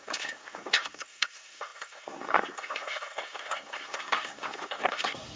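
Irregular metal clicks, taps and short scrapes as a hand tool grips and turns a fuel-filter fitting wrapped in a rag.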